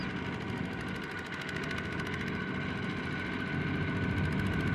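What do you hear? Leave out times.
Single-cylinder diesel engine of a two-wheel walking tractor (power tiller) running steadily, its note changing abruptly several times.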